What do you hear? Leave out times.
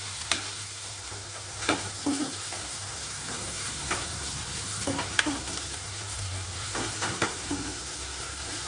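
Food sizzling as it cooks on a stove: a steady hiss with a low hum beneath it and occasional clicks and knocks.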